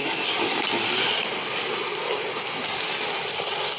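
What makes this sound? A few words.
outdoor ambience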